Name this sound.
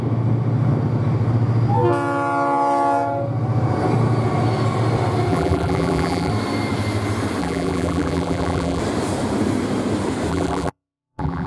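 train horn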